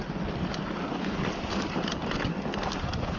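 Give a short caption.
Mountain bike riding over a bumpy dirt trail: steady tyre rumble, with frequent rattles and clicks from the bike as it goes over the ground.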